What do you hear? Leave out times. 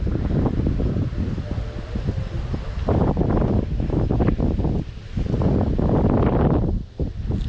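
Wind buffeting an outdoor camera microphone.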